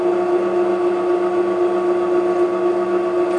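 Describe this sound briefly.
WEN 4214 variable-speed drill press running at its low setting of about 510 RPM, a steady motor hum, as the bit is fed down onto a small piece of wood.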